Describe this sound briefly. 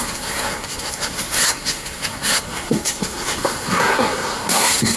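A greyhound nosing and pawing at a rainbow plush toy on a sheet-covered dog bed: soft, scattered rustles and crinkles of fabric.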